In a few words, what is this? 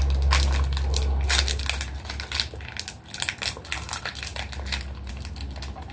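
wrapper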